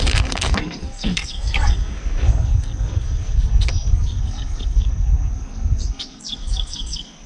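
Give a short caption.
Birds chirping in short bursts over a low, gusty wind rumble on the microphone.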